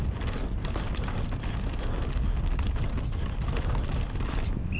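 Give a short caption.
Wind buffeting the camera microphone and knobby tyres rolling over a dirt trail as a downhill mountain bike descends at speed, with irregular rattling knocks from the bike over bumps.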